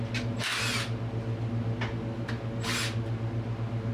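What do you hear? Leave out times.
Steady electric hum of a fan motor, with a handful of short scraping and clinking bursts from hand tools being handled at the engine.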